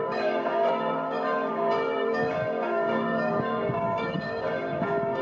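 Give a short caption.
Church bells ringing together: a full peal of several bells from a church tower, struck over and over, their long ringing tones overlapping without a break.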